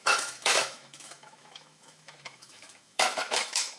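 Plastic clicks and rattles of a Nerf Alpha Trooper CS-12 blaster being handled: two sharp clicks near the start, then a quick run of clicks and rattles about three seconds in as the pump slide and clip are worked. The slide has to be pulled back before the clip will seat.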